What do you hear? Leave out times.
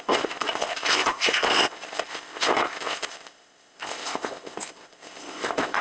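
Packing material rustling as a cardboard shipping box is unpacked, with bubble wrap and paper handled and aluminium parts and small hardware clinking as they are set down.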